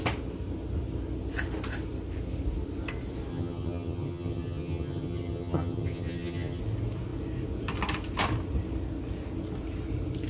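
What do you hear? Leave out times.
Hands working seasoning into raw whole fish: quiet handling with a few scattered light clicks and taps, over a steady low hum.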